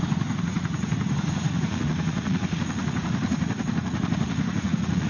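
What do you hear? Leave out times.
Boeing CH-47 Chinook on the ground with its twin turboshaft engines and tandem rotors running steadily: a deep, even rumble with a thin high turbine whine above it.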